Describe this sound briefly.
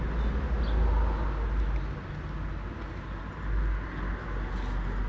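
Outdoor ambience at a railway level crossing with the barriers closed for an approaching train.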